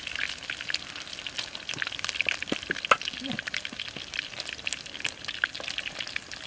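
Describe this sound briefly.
Chicken legs deep-frying in hot oil in a wok, a steady sizzle dense with small crackling pops.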